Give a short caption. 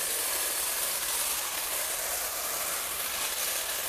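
Rice grains pouring in a thin stream from a swinging cone, pattering onto spilled rice and a flat surface as a dense, steady hiss.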